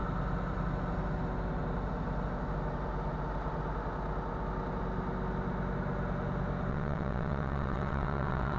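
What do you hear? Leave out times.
Tractor engine running steadily, driving through its PTO shaft a Star 200 truck engine converted into an air compressor, its pistons chugging at an even fast beat.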